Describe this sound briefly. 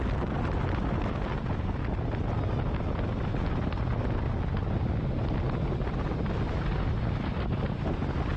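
Heavy wind buffeting on the microphone of a motorcycle being ridden at about 60–70 km/h, a dense, steady rumble with engine and road noise underneath.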